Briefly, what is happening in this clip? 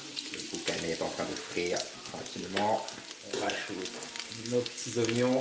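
Diced boucané, smoked pork, sizzling as it fries in its own fat in a stainless-steel pot.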